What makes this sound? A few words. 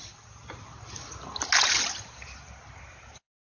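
fish splash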